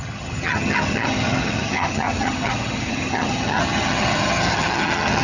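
A dog barks repeatedly, short sharp barks in the first four seconds, over the small engine of a kei mini truck. The engine revs up about half a second in as the truck climbs onto the trailer ramps, holds steady under load, and drops away just before the end.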